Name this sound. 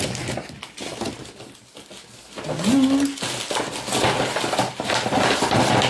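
wrapping paper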